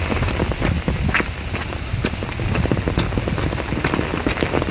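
Rain falling, with many scattered drops ticking close by, one sharper tick about one and a half seconds in, and footsteps on a wet dirt trail.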